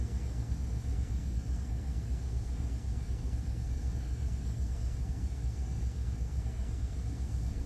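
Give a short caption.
Steady low running rumble heard from inside a moving vehicle's cabin.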